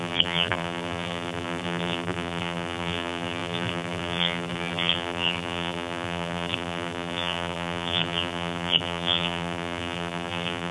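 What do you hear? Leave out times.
Outdoor ambience: scattered short bird chirps over a steady background hiss.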